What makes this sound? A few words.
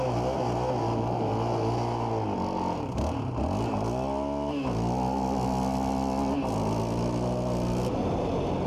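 ATV engine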